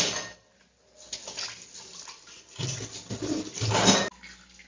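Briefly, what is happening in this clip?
Kitchen tap water running into a stainless steel sink and splashing over hands and a bowl of peeled cassava pieces being rinsed. It comes in two loud spells.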